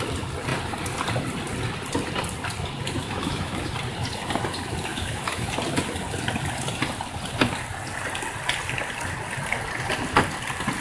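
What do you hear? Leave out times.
Heavy hail and rain coming down.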